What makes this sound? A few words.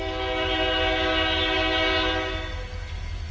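train horn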